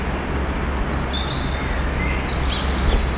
Innstraße, Innsbruck, Österreich - Morgenstimmung im Waltherparkpark
vogelweide, waltherpark, st. Nikolaus, mariahilf, innsbruck, stadtpotentiale 2017, bird lab, mapping waltherpark realities, kulturverein vogelweide, vogelgezwitscher, autos fahren vorbei